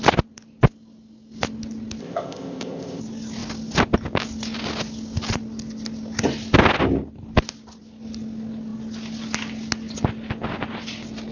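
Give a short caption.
Irregular sharp clicks and knocks over a steady low hum.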